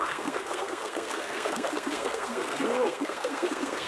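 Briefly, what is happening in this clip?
Shallow, fast river water rushing and gurgling over the bed, with intermittent splashing from a person wading and groping along the bottom by hand.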